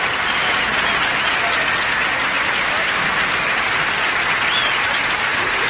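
Banquet audience applauding steadily.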